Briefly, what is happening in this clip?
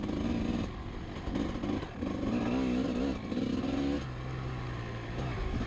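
Dirt bike engine ridden hard on a trail, revving up and down as the throttle opens and closes, with repeated rising and falling sweeps in pitch.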